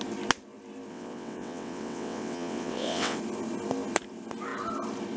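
Keurig single-cup coffee maker's lid and handle snapping shut over the K-cup with a sharp click about half a second in, followed by a second sharp click a few seconds later. Faint children's voices in the background.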